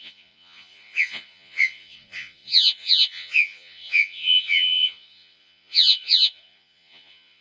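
Indian ringneck parakeet giving a series of about nine sharp, high whistled calls that sweep quickly downward in pitch, several in quick pairs, with one whistle held steady for about half a second near the middle.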